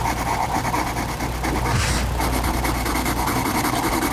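Colored pencil scratching across drawing-pad paper in quick, light back-and-forth shading strokes.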